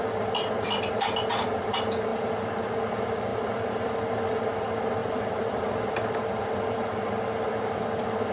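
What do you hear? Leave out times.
Steady mechanical hum with a constant tone.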